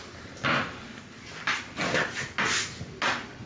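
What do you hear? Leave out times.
Hand silkscreen printing: a sheet of paper slid into place on the print bed.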